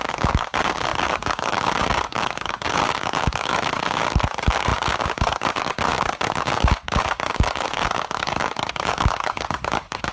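Many Glock pistols firing at once along a firing line: a dense stream of overlapping shots that thins to a few separate shots near the end.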